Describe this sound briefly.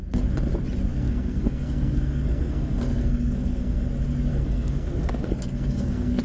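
Toyota LandCruiser 76 Series four-wheel drive's engine pulling steadily under load up a rocky track, heard from inside the cab, with occasional knocks and rattles.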